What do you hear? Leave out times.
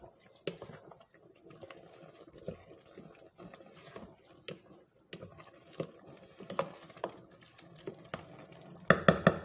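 A spoon stirring soaked rice into hot oil and tomato sauce in a metal pot: wet scraping and stirring.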